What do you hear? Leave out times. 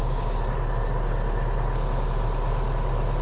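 Heavy earthmoving machine's diesel engine running steadily at a constant speed.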